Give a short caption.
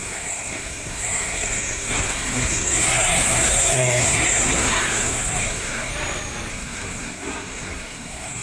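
Blade 130X RC helicopter in flight on an AEO Hummingbird 8000kV brushless main motor at 100% throttle: a steady high whine from the motor and rotors whose pitch wavers up and down with the manoeuvres.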